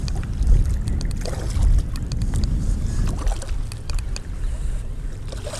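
Wind buffeting the microphone and choppy water slapping a small skiff's hull: a steady low rumble with scattered light clicks and knocks.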